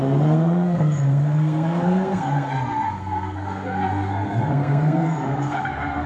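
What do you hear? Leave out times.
Drift cars sliding on tarmac: engines revving hard in repeated rising and falling swells, with tyres screeching as the cars hold the slide under power.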